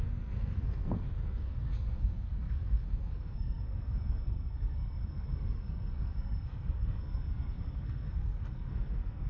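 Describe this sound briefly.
Norfolk Southern manifest freight train's cars rolling past: a steady, heavy low rumble, with faint thin high tones coming and going.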